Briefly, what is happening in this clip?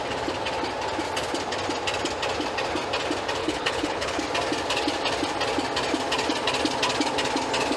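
BR Class 25 diesel-electric locomotive's engine running at low power while the locomotive moves slowly at shunting speed. It is a steady drone with a fast, even throb, growing gradually louder as the locomotive comes closer.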